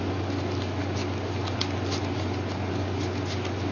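Room tone: a steady low hum with scattered faint ticks and clicks.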